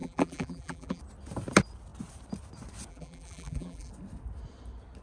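Plastic engine-bay cover and trim being pushed and snapped back into place: a run of sharp plastic clicks and knocks, the loudest about one and a half seconds in, then quieter handling and one more click near the end.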